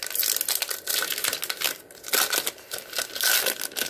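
Foil wrapper of a trading card pack crinkling and tearing as it is ripped open by hand, in irregular crackles with a few louder ones past the middle.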